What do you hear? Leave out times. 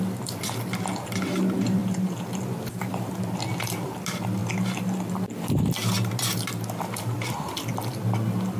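A person eating with their fingers from a stainless steel compartment tray: wet chewing and finger-licking, with small clicks and clinks of the metal tray.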